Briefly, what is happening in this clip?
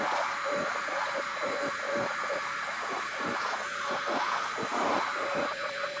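Handheld vacuum cleaner running with its floor-brush head pushed over a tiled floor: a steady motor whine over the hiss of the airflow, broken by many short, irregular crackles and ticks.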